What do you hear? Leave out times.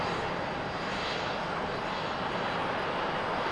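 Airbus A350-900 jet's Rolls-Royce Trent XWB turbofans running as the airliner rolls along the runway: a steady jet roar with a faint high whine.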